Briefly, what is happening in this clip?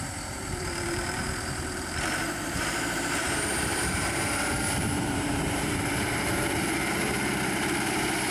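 Mustang 2109 skid-steer loader's diesel engine running steadily as the machine drives and turns.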